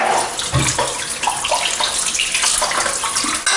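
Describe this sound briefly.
Kitchen tap running into a sink while dishes are washed by hand, with repeated clinks and knocks of crockery and cutlery.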